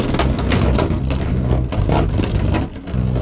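Two Beyblade Burst spinning tops whirring on the plastic floor of a Cosmic Vector Beystadium just after launch, with scattered sharp clacks as they hit each other and the stadium wall.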